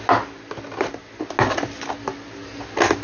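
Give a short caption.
Irregular sharp plastic clicks and knocks as the lid of a plastic spread tub is pried off and set down on the counter, with a wooden spoon handled alongside, over a faint steady hum.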